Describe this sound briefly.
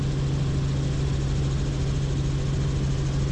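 Helicopter in flight: the steady, loud drone of engine and rotors, with a strong low hum at one unchanging pitch.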